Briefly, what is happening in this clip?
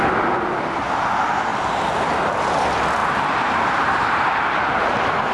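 Steady traffic on a dual carriageway: cars and lorries passing at speed, mostly tyre noise on asphalt, swelling gently as each vehicle goes by.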